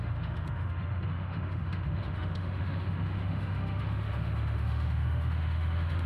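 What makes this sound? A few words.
car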